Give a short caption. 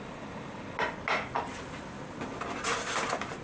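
A small glass dish set down on a countertop with three quick clinks.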